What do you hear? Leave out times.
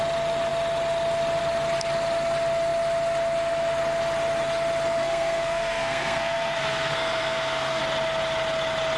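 Vehicle engine running at a steady speed: a constant whine over an even hiss.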